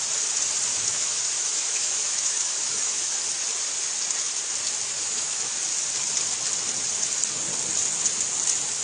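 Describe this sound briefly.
Thunderstorm: steady rain hissing throughout.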